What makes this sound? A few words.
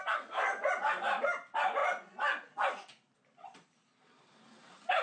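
dog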